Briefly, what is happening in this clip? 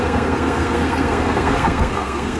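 Heavy diesel earthmoving machinery running steadily: a Shantui crawler bulldozer's engine working under load, with its steel tracks clanking and rattling.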